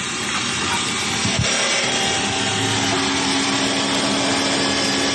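Steady noise of a metal-cutting tool working on the steel underside of a truck body, with a single knock about one and a half seconds in.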